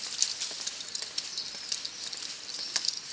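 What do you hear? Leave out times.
Footsteps on a tiled sidewalk with a steady crackle of small ticks, handling noise on a handheld camera microphone while walking.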